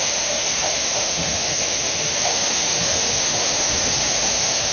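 Hailstorm: hail and heavy rain pelting the lawn, pavement and rocks, a steady, loud, even hiss.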